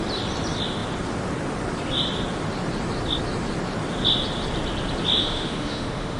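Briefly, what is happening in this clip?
Small birds chirping.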